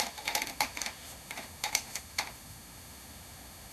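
Markers clicking against each other and the cup as a hand rummages through them and pulls some out: a quick run of light clicks that stops about two and a half seconds in.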